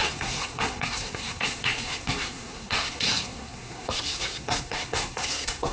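Chalk writing on a blackboard: a run of sharp, uneven taps and clicks, about four or five a second, as the chalk strikes the board stroke by stroke.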